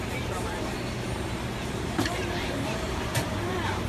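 Steady low machine hum with faint voices behind it, broken by two sharp clicks about two and three and a half seconds in.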